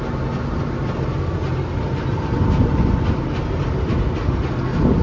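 Ford farm tractor's diesel engine running under load while mowing, heard from inside the cab, with a steady rattle of the cab and its fittings over the engine noise. The noise drops away sharply near the end.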